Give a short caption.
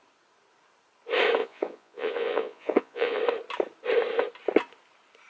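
Bee smoker's bellows being pumped to stoke the fire.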